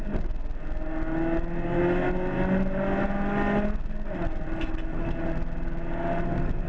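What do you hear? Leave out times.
BMW rally car's engine heard from inside the cabin, revving hard through the gears: the pitch climbs again and again and drops back at each gearshift.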